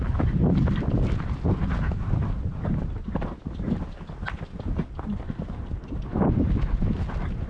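Hoofbeats of a ridden grey horse on grass turf as it moves off across a field, an irregular run of dull knocks, with wind rumbling on the microphone.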